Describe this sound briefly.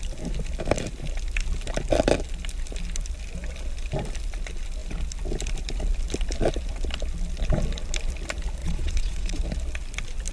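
Underwater reef sound picked up by a submerged camera: a steady low rumble with irregular sharp clicks and crackles scattered through it.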